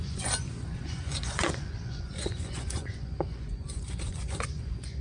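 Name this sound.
ambience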